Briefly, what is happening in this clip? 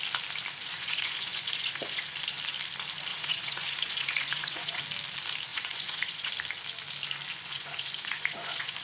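Coated prawns frying in hot oil in a wide pan: a steady sizzle full of small crackles and pops.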